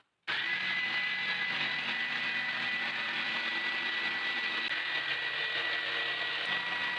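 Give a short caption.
A pencil makes three quick strokes along a steel ruler on plywood.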